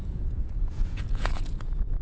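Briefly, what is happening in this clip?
Wind buffeting the microphone: a loud low rumble that rises and falls unevenly.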